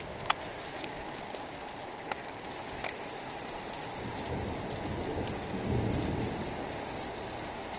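Heavy thunderstorm rain pouring steadily onto a rooftop terrace, with a few sharp ticks of drops striking close by. A low rumble of distant thunder swells up past the middle and fades.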